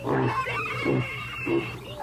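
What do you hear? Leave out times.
A series of about ten short animal calls, each bending up or down in pitch.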